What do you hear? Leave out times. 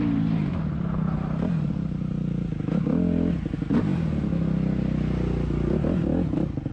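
2014 Suzuki RM-Z250's single-cylinder four-stroke engine running mostly off the throttle.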